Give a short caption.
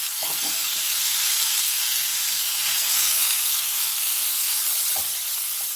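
Chopped marinated beef flank dropping into a preheated nonstick pan and sizzling steadily over high heat.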